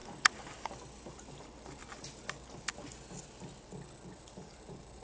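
Homemade HHO electrolysis generator bubbling, an irregular patter of gas through water and tubing, with a few sharp clicks from the plastic bottle and tubing being handled, the loudest about half a second in.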